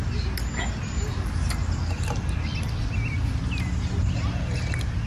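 Outdoor park ambience: a steady low rumble with faint, scattered short bird chirps and a few small clicks.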